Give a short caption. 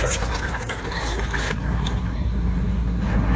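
Komatsu D20P bulldozer's diesel engine running steadily.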